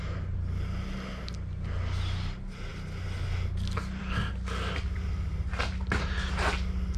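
Dry fiberglass cloth rustling and crinkling as gloved hands lay it and smooth it over a fender mold, with a few sharper rustles in the second half. A steady low hum runs underneath.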